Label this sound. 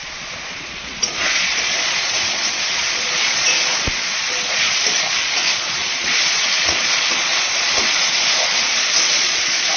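frying food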